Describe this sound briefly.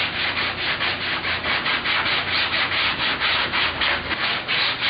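Alcohol-dampened cloth rag rubbed back and forth over stained wood, a soft rasping wipe. A few strokes come early.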